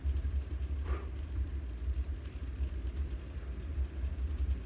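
A low, steady rumble, with one short faint sound about a second in.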